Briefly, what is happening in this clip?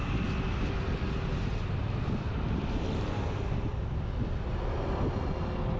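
Wind buffeting an action camera's microphone on a moving motorbike, over the engine and road noise, with faint whines that drift in pitch.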